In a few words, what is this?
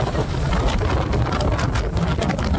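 wind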